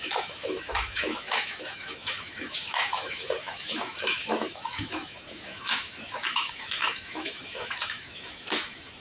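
Close-up eating sounds: a person chewing a mouthful of chicken curry and rice with wet mouth clicks and lip smacks, coming as a quiet, irregular string of short snaps, the loudest about two and a half and five and a half seconds in.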